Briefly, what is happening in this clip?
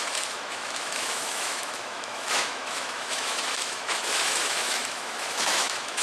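Grey plastic poly mailer bag crinkling and crackling as it is shaken, handled and pulled open, with irregular sharp crackles throughout.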